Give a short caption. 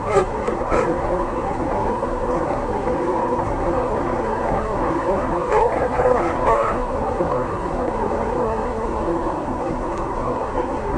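Steady road and engine noise from inside a patrol car at highway speed during a pursuit, heard through the dashcam audio.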